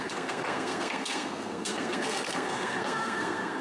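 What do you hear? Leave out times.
Engine-plant factory floor: scattered metallic clanks and clicks over a steady machinery din.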